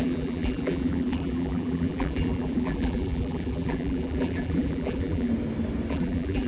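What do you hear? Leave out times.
Class 390 Pendolino electric train running slowly into the station, a steady rumble with its wheels clicking over rail joints and points.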